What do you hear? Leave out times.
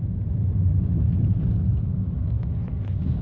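Steady low rumble of a car's engine and tyres heard from inside the cabin while driving.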